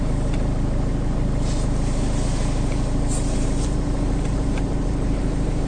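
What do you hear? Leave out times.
Ford Fiesta MK7's 1.4 Duratorq TDCi four-cylinder diesel idling steadily, heard from inside the cabin, with a few light clicks over it.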